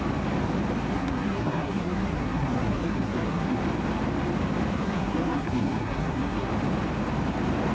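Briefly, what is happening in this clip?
Sailboat's freshly rebuilt inboard diesel engine running steadily under way, a low drone mixed with wind on the microphone and water noise.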